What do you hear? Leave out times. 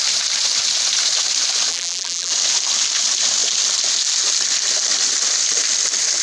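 Low-water waterfall: a thin stream falling free off a rock ledge and splashing onto the rocks below as drops and spray. It makes a steady high hiss with no deep roar, because the river is nearly dry.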